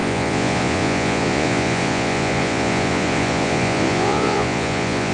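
Rimbi River flowing fast over rocks and rapids: a steady rush of running water.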